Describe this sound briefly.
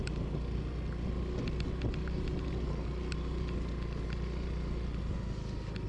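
Small motor scooter's engine running under way over a rutted sand track, with a few sharp knocks and rattles from the bike over the bumps.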